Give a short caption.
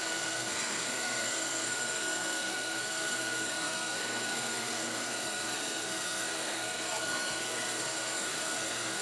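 Hardinge T42 CNC lathe running steadily.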